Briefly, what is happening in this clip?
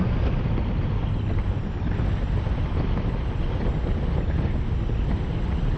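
Mazda MX-5 NB's engine and K&N intake heard from the bonnet while driving.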